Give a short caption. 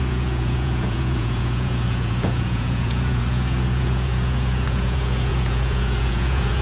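Engine of a log truck overloaded with acacia wood, running steadily as it crawls along a dirt forest track: a loud, even, low drone that holds the same pitch throughout.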